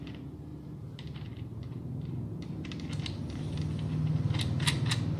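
Small metal clicks and taps of a nut and spindle parts being handled and fitted on an angle grinder's spindle, thickest near the end, over a low steady hum.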